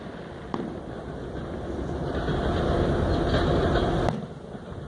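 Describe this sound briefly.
Aerial fireworks shells bursting: about ten sharp bangs at irregular intervals, some in quick pairs, over a background rumble that rises and falls.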